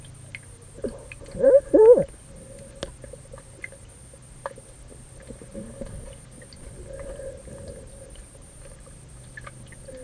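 Muffled underwater sound picked up by a camera submerged in a swimming pool: a low steady hum with faint clicks and crackles. About a second in, a person's voice, muffled by the water, calls out briefly with a wavering pitch.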